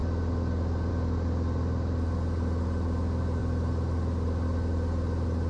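Cirrus SR20 G6's four-cylinder Lycoming IO-390 engine and propeller droning steadily in flight, heard inside the cabin: a constant deep hum with a stack of even steady tones above it.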